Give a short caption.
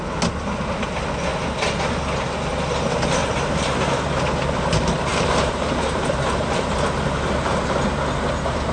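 Komatsu D65P crawler bulldozer's diesel engine running under load while it spreads rock.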